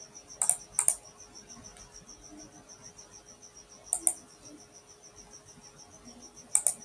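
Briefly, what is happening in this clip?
Sharp clicks of a computer mouse, about eight of them spread unevenly, with two close together like a double-click. Underneath runs a faint, steady, high-pitched electrical pulsing.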